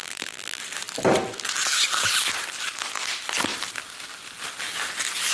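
Plastic bubble wrap crinkling and tearing as it is slit with a knife and pulled off a bottle by hand, with a few sharp ticks among the rustle.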